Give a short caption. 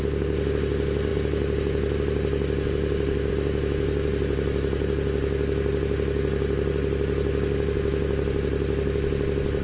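Belarus MTZ-2022.3 tractor's diesel engine running at a steady speed as the tractor drives along.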